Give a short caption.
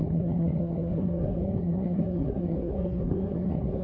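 Renault Clio 172 Cup's 2.0-litre four-cylinder engine pulling hard through the gears at speed, heard from inside the cabin over loud road and tyre noise.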